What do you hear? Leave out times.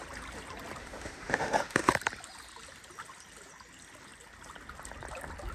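Small creek trickling faintly over rocks.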